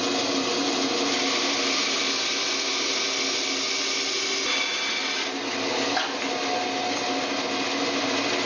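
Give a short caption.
A bandsaw runs and cuts through a stack of polycarbonate plates, a steady motor whine under a loud cutting hiss.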